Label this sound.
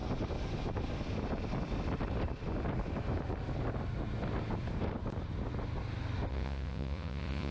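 wind noise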